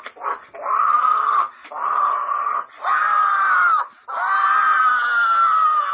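Monster screeches for a crate-creature puppet: four shrieks of about a second each, then a longer screech that slowly falls in pitch and cuts off near the end.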